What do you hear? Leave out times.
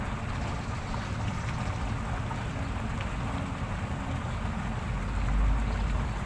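Steady, even hiss of outdoor background noise.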